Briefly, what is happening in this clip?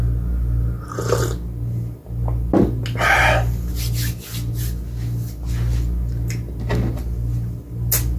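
Steady low hum, pulsing evenly, from a window air conditioner running.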